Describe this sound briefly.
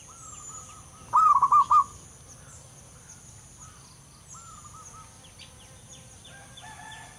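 Zebra dove cooing.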